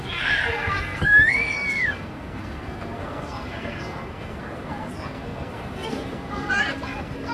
Sanmin Park - In the park
Kids are playing games, Old people playing chess chat, Sony ECM-MS907, Sony Hi-MD MZ-RH1 (SoundMap20120329- 30)